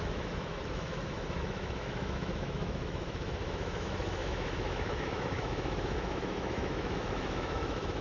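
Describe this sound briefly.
Sikorsky-Boeing SB-1 Defiant compound coaxial helicopter in flight, its stacked twin rotors and tail pusher propeller making a steady rotor noise.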